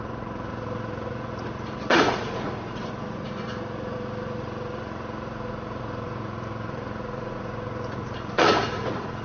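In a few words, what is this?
pile driver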